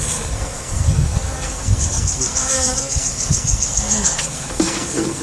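Honey bees buzzing in and around an open hive crowded with newly installed package bees. A rapid high ticking runs briefly, starting about two seconds in.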